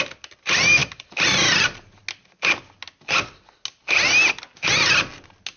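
Ryobi brushless cordless hammer drill in drill mode boring into a wooden post. It runs in short spurts of about half a second, each starting with a rising whine, stopping and starting again about eight times.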